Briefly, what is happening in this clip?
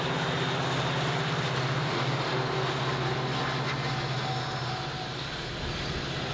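Diesel locomotive engine running with a loud, steady low drone as a diesel-hauled train passes on the line.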